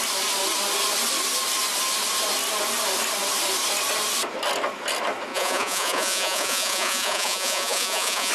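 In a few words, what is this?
ratchet wrench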